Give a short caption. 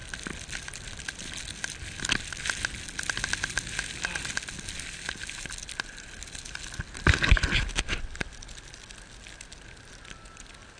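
Crunching and crackling of footsteps through deep snow in a blizzard, with wind rushing over an action camera's microphone.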